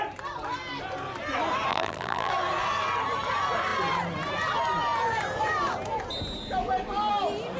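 Spectators at a high-school football game shouting and cheering, many voices overlapping, with a brief high steady tone near the end.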